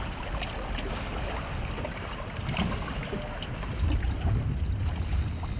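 Wind buffeting the microphone on an open boat, with choppy water lapping and slapping around the hull. The wind gusts harder about four seconds in.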